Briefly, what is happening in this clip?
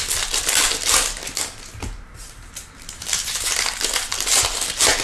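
Plastic wrapping on trading card boxes and packs crinkling and tearing as it is pulled open by hand, in repeated bursts with short pauses between.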